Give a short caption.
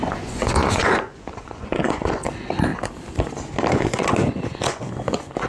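Foil-lined freeze-dried meal pouch crinkling and crunching as it is handled and folded.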